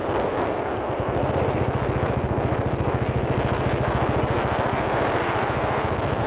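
Motorcycle engine running steadily on the move, its low pulsing thrum growing stronger about a second in, under a heavy rush of wind over the microphone.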